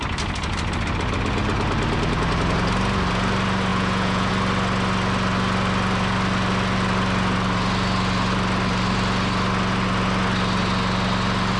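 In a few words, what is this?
lawn mower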